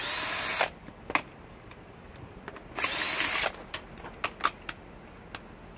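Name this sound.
power drill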